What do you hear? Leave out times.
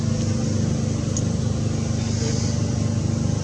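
A motor running steadily with a low, even drone.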